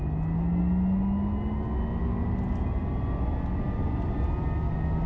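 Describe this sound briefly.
Porsche Taycan Turbo S electric drive motors whining from inside the cabin at racing speed, over heavy road and wind rumble.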